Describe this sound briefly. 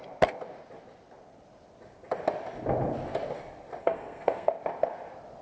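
Airsoft gas pistol firing single shots: a dozen or so sharp pops at irregular spacing, some in quick pairs.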